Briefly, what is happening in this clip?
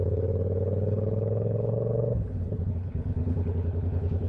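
Yamaha R7's 689 cc parallel-twin engine through a TOCE full-system exhaust, under way: the pitch climbs under acceleration and drops sharply at each upshift, several times, with stretches of steady cruising in between.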